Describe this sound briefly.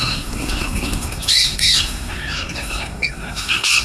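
A flock of parakeets at a feeder: wings flapping as birds land and take off, with short shrill calls scattered irregularly throughout.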